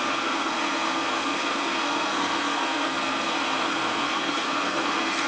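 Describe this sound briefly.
Steady drone of running machinery, an even rushing noise with several steady whining tones over it that holds unchanged throughout.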